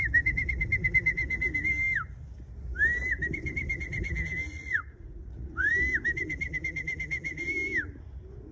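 A trilling whistle blown in four blasts of about two seconds each, at a steady high pitch with a fast warble and a quick rise and drop at each end. It is a pigeon fancier's recall signal, calling racing pigeons circling overhead down to the loft.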